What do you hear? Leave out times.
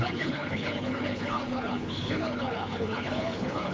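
A man speaking into a corded hand-held microphone, his voice amplified, over a steady low hum.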